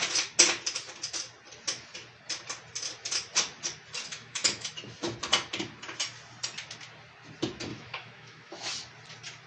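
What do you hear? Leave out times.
Hand tool clicking and scraping on the fixings of a three-phase electricity meter as it is tightened into its mounting: an irregular run of sharp clicks with a few longer scrapes.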